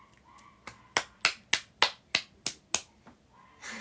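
A quick run of about eight sharp hand smacks, roughly four a second, lasting about two seconds.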